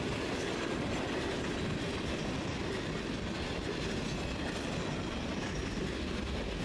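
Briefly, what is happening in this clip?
Freight cars of a manifest train rolling past at speed.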